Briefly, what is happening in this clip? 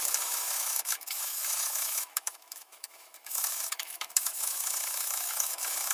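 Hand rubbing and wiping on a wet carbon-fiber fender panel with a cloth and sanding pad, in stop-start strokes with scattered small clicks and knocks.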